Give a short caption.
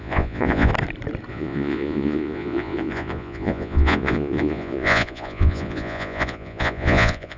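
Swimming-pool water heard muffled through an underwater camera: gurgling, bubbling and splashing churned up by a swimmer's strokes and kicks, with a few sharp knocks.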